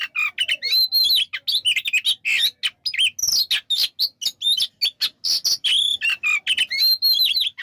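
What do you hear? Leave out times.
Oriental magpie-robin (kacer) singing loudly and almost without pause: a fast, varied stream of sharp whistles, chirps and gliding notes, broken only by a couple of brief gaps.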